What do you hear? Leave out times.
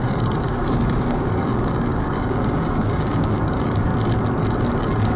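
Steady engine and road noise from inside a car driving at highway speed, picked up by a dashcam microphone.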